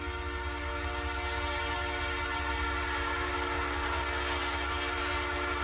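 Diesel locomotive air horn sounding one long, steady blast of several tones together, over a low rumble.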